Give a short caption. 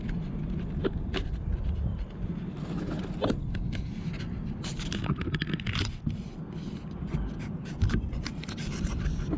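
Handling noise: irregular scraping, scratching and clicking as gear is handled.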